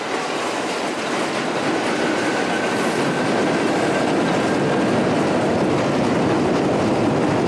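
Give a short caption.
Bombardier R62A subway train running past on the elevated track, its wheels clacking over the rail joints.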